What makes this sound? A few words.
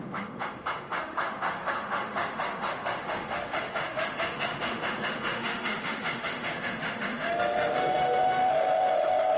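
steam locomotive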